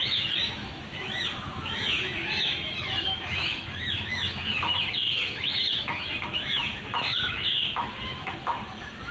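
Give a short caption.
House sparrows chirping busily, many short overlapping cheeps in quick succession.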